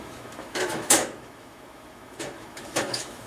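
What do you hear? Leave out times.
Screwdriver backing screws out of the sheet-metal case of a Grants fan-forced heater, with scattered clicks and knocks of screws and metal parts being handled and the heater being moved about.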